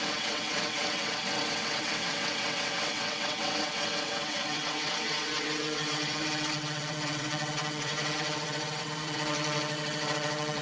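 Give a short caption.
Sainsmart 3018 PROVer CNC router's spindle motor running at a steady whine and hum while its pointed engraving bit carves into a board.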